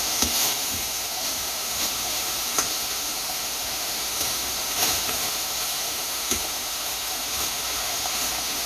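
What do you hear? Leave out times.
Cubes of beef and vegetables sizzling in a hot stainless steel frying pan, stirred with metal tongs that click against the pan now and then.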